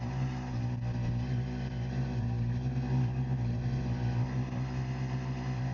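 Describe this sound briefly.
1974 Allis-Chalmers 712H garden tractor's engine running steadily under load, driving its 42-inch single-stage snow blower.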